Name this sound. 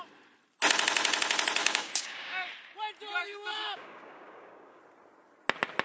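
gunfire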